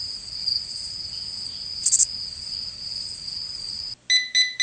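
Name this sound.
hair curler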